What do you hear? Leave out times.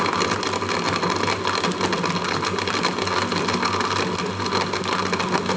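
Electric blender motor running steadily at speed, blending milk, sugar and ice pieces in its jar.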